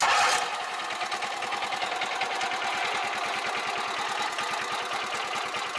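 Small engine of a crawler farm machine running steadily with a fast, even clatter.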